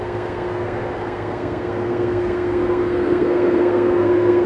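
Boeing 767-300ER's jet engines running at low power as the airliner taxis after landing: a steady whine over a broad rush of noise, growing louder as it approaches.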